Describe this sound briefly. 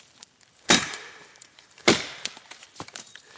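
A machete chopping into a fallen dead log.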